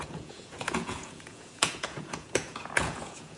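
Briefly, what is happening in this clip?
Small scissors snipping through a toy's cardboard and plastic packaging: a string of irregular, crisp snips and clicks with short pauses between them.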